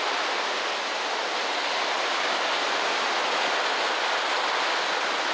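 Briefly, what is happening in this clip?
Waves breaking on a beach.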